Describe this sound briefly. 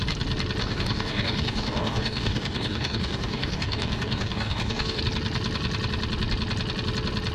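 Small outboard motor on a skiff running steadily, a constant low drone.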